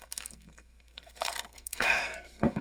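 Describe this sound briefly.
A man drinking from a glass.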